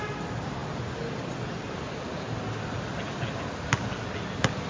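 Two sharp smacks of a volleyball, about three-quarters of a second apart near the end, over a steady low rumble of traffic.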